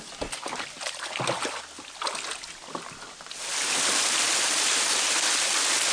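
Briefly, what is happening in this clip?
A canoe being hoisted and handled on a portage, with scattered knocks.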